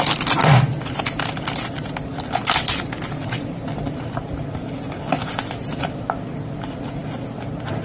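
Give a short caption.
Hands unboxing a small cardboard product box: cardboard sliding and scraping, paper and a plastic bag rustling, with scattered sharper clicks and scrapes.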